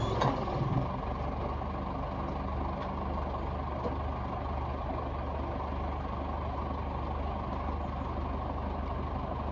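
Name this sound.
telehandler engine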